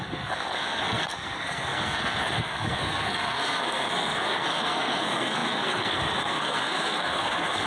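Shallow stream running over stones: a steady rushing babble that swells about a second in and then holds even.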